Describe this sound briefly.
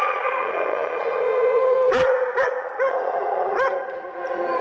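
A group of dogs barking, yipping and howling, with many sharp single barks, over the steady wail of an outdoor warning siren being tested; the dogs are howling along with the siren.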